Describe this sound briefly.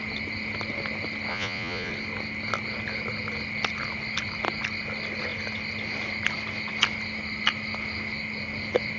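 A steady, high-pitched chorus of crickets chirring at night. Scattered sharp clicks and crunches from eating crispy fried frog close to the microphone stand out above it.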